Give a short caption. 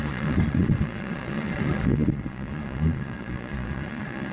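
A Rajdhani Express of LHB coaches rushing past at speed.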